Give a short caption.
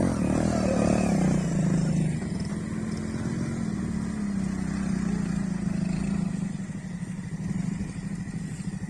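Small motorcycle and scooter engines running hard up a muddy dirt track, the engine note rising and falling as the throttle opens and eases.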